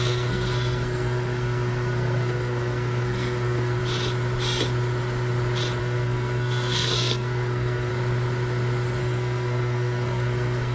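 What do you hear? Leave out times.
A steady low mechanical hum throughout.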